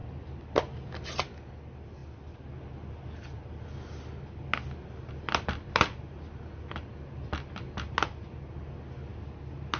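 Scattered light plastic clicks and taps as a Stampin' Up! ink pad case is handled and dabbed onto a clear stamp on an acrylic block, about eight in all, over a steady low hum.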